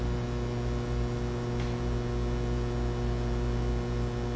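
Steady electrical mains hum in the audio system: a low buzz made of several even tones that holds unchanged.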